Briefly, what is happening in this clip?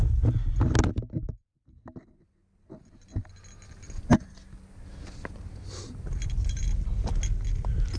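Rumble of wind and handling on an action camera's microphone, with many scrapes and clicks as a climber grips rock and branches during a scramble.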